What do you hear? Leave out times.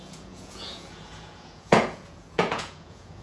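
A wooden rolling pin and kitchen utensils knocking and clinking on a marble countertop while chapati dough is being rolled: five or six separate sharp knocks, the last ones ringing like a metal spoon against glass.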